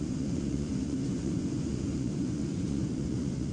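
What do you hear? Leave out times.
Steady cabin noise aboard a Boeing 737-700 descending on approach: a deep, even rumble of its CFM56-7B turbofan engines and the air rushing past the fuselage, heard from inside near the wing.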